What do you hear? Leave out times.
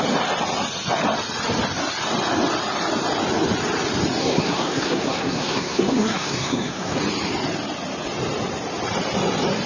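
High-pressure washer jet spraying water onto a car's wheel, bodywork and the wet pavement.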